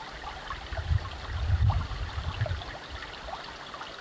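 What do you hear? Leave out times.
A small creek trickling steadily.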